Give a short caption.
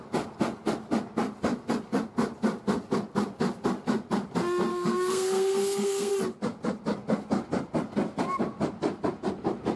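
LMS Black Five 4-6-0 steam locomotive pulling away with a train: quick, even exhaust beats.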